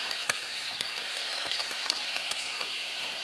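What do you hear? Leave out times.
Roco H0-scale TEE RAm 'Edelweiss' diesel railcar model running along its track, its ESU sound decoder playing a diesel engine sound through the onboard speaker.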